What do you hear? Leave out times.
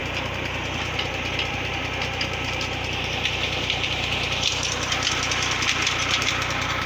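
Tractor's diesel engine running steadily with a rapid, even knocking beat, driving a tubewell pump.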